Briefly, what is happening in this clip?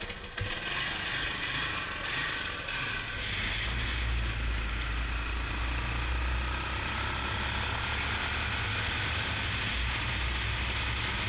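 1976 Honda XL175 single-cylinder four-stroke engine running while the bike is ridden.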